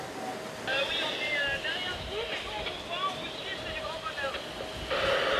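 Handheld VHF marine radio receiving: a thin, band-limited, garbled voice comes through its speaker. About four and a half seconds in, a loud burst of radio static hiss lasts about a second.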